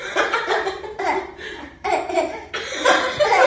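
A baby boy laughing in four high-pitched bursts, about one a second, the last one the longest.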